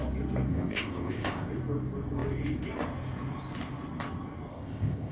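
A handful of light, sharp clicks and taps, about five scattered through, of small items handled against a hard tabletop, over a quiet room.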